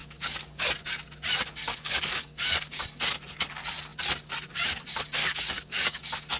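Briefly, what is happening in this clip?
Lego Mindstorms NXT servo motors whirring through quick short moves as the robot turns and flips a Rubik's Cube.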